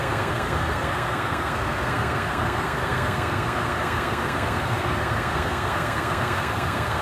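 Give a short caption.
Steady, even background noise with a low rumble and a hiss, and a few faint ticks.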